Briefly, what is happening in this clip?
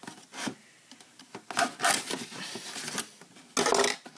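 The factory seal on a cardboard trading-card box being torn and peeled off by hand, in irregular bursts of tearing and crinkling with sharp clicks and scrapes as the box is handled.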